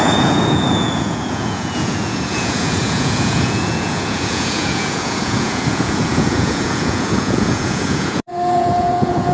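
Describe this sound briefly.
Jet aircraft engines running.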